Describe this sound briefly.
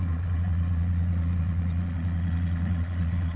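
A 1979 Chevy C70 grain truck's engine idling steadily, a low, even rumble.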